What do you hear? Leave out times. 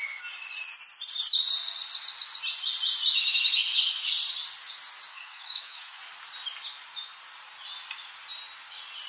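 Songbirds singing.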